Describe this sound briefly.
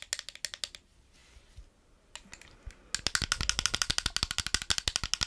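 Rapid, light fingernail tapping close to a microphone: long acrylic nails clicking on a glass fragrance-mist bottle and on the metal mesh grille of a Blue Yeti microphone.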